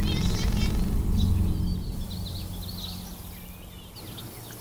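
A loud low rumble that fades away over about three seconds, with birds chirping.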